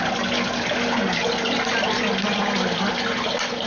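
A pellet stove's blower fan running steadily, a rushing noise with a low hum, as the stove tries to light, with a few sharp clicks.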